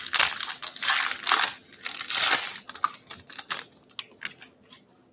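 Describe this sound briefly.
Foil wrapper of a baseball card pack torn open and crinkled by hand.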